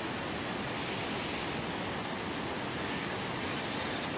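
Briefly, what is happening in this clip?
Floodwater pouring through a dam's open spillway gates and churning below: a loud, steady rushing of water.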